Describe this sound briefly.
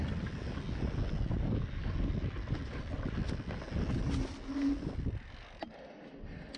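Mountain bike ridden fast along a dirt forest trail.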